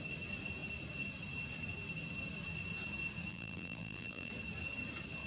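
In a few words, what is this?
cicada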